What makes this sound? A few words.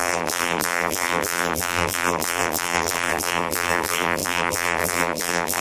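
clapping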